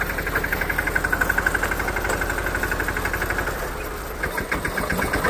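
Tractor diesel engine running with an even, rapid pulsing beat; it drops briefly quieter about three and a half seconds in, then picks up again.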